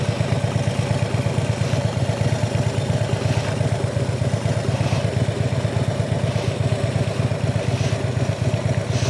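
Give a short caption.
Harley-Davidson Street Glide Special's V-twin engine running steadily near idle while the bike creeps forward at walking pace, clutch held in the friction zone.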